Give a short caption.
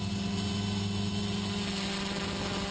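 XP2 quadcopter's electric motors and propellers running in flight, heard close up from the camera on board: a steady hum.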